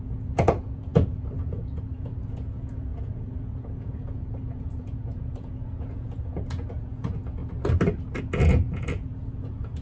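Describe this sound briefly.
Screwdriver driving the metal mounting screw of a GFCI outlet's strap into the electrical box.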